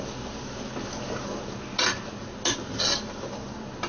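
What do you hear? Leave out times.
Goat lung pieces frying in masala in an open pressure cooker, with a steady sizzle as a ladle stirs them.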